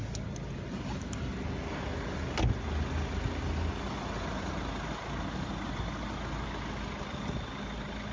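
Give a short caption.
Ford Focus 1.6 TDCi four-cylinder turbodiesel idling steadily.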